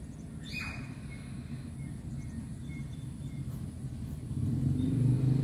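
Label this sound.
vehicle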